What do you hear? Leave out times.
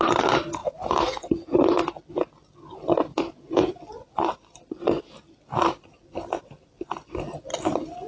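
Close-miked crunching and chewing as a person bites into and chews a hard grey bar.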